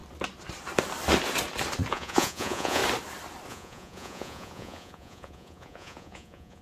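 A paper product leaflet rustling and crinkling as it is handled and unfolded, in a run of short rustles over the first three seconds, then only faint handling.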